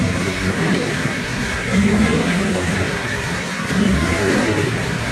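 Johnson 9.9 hp two-cylinder two-stroke outboard running, its throttle blipped about three times, each rev rising and dropping quickly back: instant throttle response. Water churns in the test tank under the engine.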